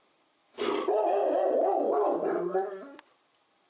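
A dog giving one long, wavering vocal call that starts about a second in and lasts a little over two seconds.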